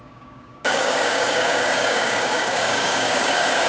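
Handheld hair dryer running, a steady rush of air that starts suddenly a little under a second in and holds even.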